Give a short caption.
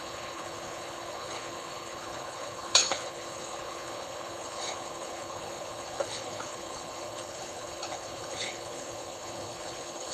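Fat gently sizzling in a steel pot as flour is added over diced ham and spring onion, with a few scattered taps.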